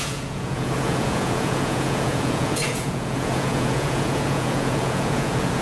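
Steady roar of a glassblowing hot shop's gas-fired glory hole and furnaces together with the studio fans: an even hiss over a constant low hum. A short burst of hiss sits at the start and another about three seconds in.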